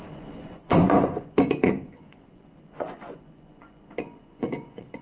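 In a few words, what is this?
kitchen utensils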